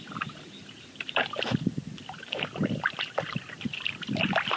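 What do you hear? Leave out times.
A dog pawing and splashing in a plastic kiddie pool: irregular sloshes and splashes of water, coming in bursts with short pauses between.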